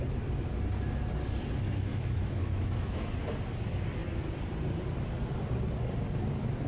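Street traffic: engines of passing vehicles running, a steady low hum under a continuous haze of road noise.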